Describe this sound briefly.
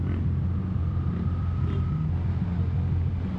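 Motorcycle riding along the road: a loud, steady low rumble of engine and road noise.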